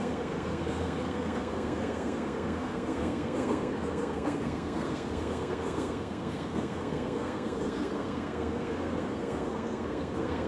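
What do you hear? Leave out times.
Minsk Metro train running at speed through a tunnel, heard from inside the car: a loud, steady rumble of wheels on rail and traction motors, with a constant hum running through it.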